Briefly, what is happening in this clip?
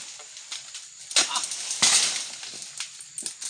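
Several sharp cracking strikes of a long pole-mounted blade cutting into the tough frond bases of an oil palm during pruning.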